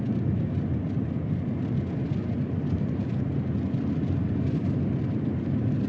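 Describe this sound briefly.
Heavy truck's diesel engine and road noise while driving, a steady low drone that holds at a constant level.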